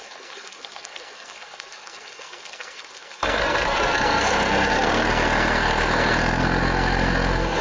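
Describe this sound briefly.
Truck horn and engine sounds in separate bursts.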